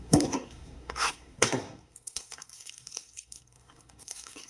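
Clear plastic wrap being torn and crinkled off a small cardboard box by hand: a few sharp rips in the first two seconds, then fainter crackling.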